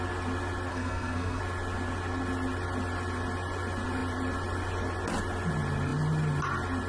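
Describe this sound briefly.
Steady electrical hum in a small room.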